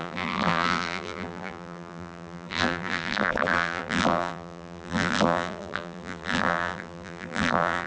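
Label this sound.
household objects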